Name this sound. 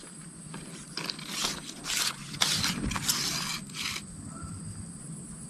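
rustling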